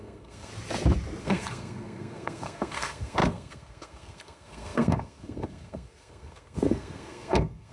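Several loud knocks and thumps from a Nissan Dayz car door being handled, opened and shut. They sit over a low steady hum that cuts off near the end.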